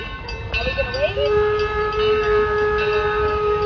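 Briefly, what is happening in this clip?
Steam locomotive approaching, its bell ringing in steady, evenly spaced strikes.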